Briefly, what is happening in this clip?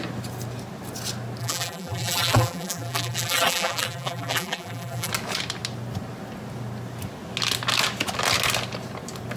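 Plastic bacon package crinkling in bursts as raw bacon slices are pulled out of it.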